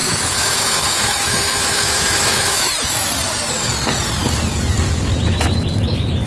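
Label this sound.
power tool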